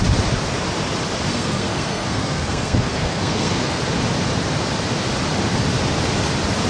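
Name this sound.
ocean waves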